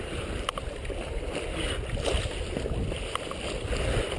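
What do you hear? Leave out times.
Choppy lake water sloshing and splashing right at the surface, rising and falling in swells, with many small sharp ticks of drops and bubbles.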